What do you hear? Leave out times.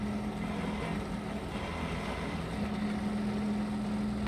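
Pillar drill running with a steady motor hum as its bit drills rivet holes through the new friction lining on a truck brake shoe.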